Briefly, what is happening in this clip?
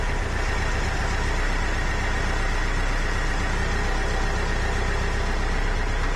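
Air-cooled VW Bus engine on dual Weber 48 IDA carburetors idling steadily while its carburetors are tuned at idle.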